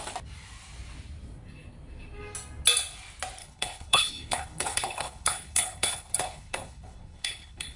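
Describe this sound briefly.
A metal spoon clinking and scraping against a stainless-steel mixing bowl, in quick irregular strokes, as chopped garlic and chili are stirred together with sauce. It opens with sauce poured in from a bottle, a short glug falling in pitch.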